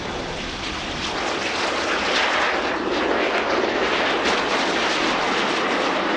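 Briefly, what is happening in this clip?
Formation of BAE Hawk T1 jet trainers, with Rolls-Royce Turbomeca Adour turbofan engines, taking off and climbing away.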